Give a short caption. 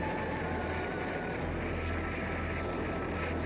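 BMW R1200RT's boxer-twin engine running steadily on the move, under a steady rush of wind and road noise.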